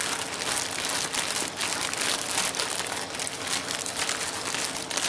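Ziploc plastic bag of clothes and soapy water being squeezed and kneaded by hand: continuous, irregular crinkling of the plastic with the wash water sloshing inside.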